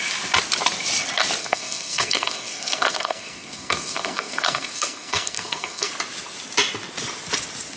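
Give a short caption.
Hand-operated lever cable winch being worked to tension a steel zip-line cable.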